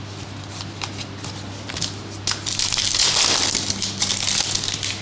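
Foil wrapper of a 2021-22 Panini Donruss Elite card pack crinkling as it is torn open by hand, starting about two seconds in and loudest in the middle of the tear.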